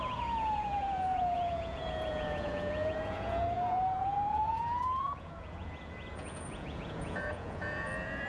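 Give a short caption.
Police car siren wailing, sliding slowly up, down and up again.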